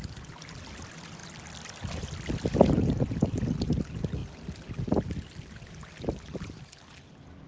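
Floodwater running over a gravel road, with a louder rumbling stretch from about two to seven seconds in that has a few sharp bumps.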